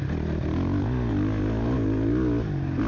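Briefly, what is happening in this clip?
Onboard sound of a KTM four-stroke motocross bike at full race pace, its engine revving up and dropping back over and over as the throttle is opened and closed through the ruts, jumps and corners.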